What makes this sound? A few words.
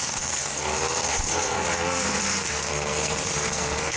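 brush cutter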